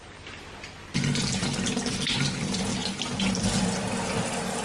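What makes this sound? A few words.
water tap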